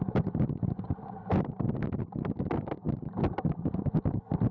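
Tyres rolling over a gravel road, with a continuous rough crackle and rumble, and wind buffeting a moving camera's microphone.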